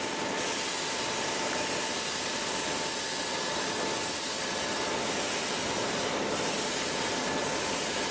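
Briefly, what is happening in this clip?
Stainless-steel drum roasting machine running steadily as its rotating drum discharges roasted kernels down the chute into a steel tray: a constant hiss with a faint steady hum.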